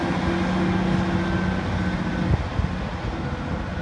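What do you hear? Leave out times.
Class 153 diesel railcar pulling away.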